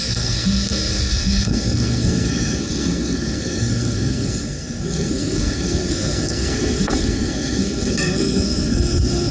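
A small frying pan and utensils giving a few light metal clicks and clinks while olive oil heats in the pan, over a steady soft hiss. The sharpest click comes about six and a half seconds in.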